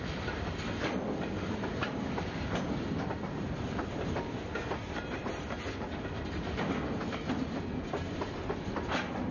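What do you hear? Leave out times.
Freight cars of a New York & Atlantic Railway train rolling past close by in a steady rumble, with scattered sharp clacks of wheels over the rail joints.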